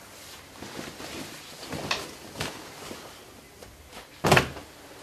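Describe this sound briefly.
Leather jacket being taken off: soft rustling and a few small clicks of the leather and its hardware.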